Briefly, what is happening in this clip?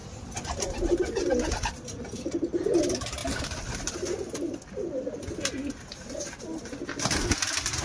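Domestic pigeons cooing, many low overlapping coos throughout, with a few brief clicks in between.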